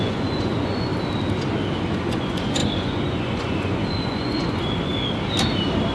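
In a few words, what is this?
knitting machine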